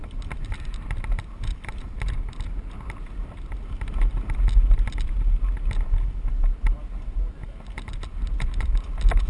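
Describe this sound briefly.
Mountain bike rolling over a packed-dirt trail: tyres on dirt under a steady low wind rumble on the microphone, with frequent short rattles and knocks as the bike runs over bumps.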